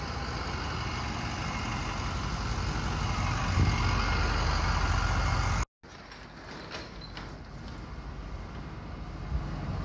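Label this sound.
truck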